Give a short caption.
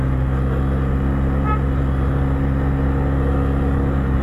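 ATV engine running at a steady pitch and load while the quad is ridden, a constant low drone.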